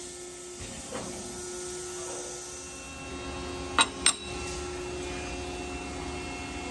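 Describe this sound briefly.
10-foot CNC shear cutting 1/4-inch metal plate.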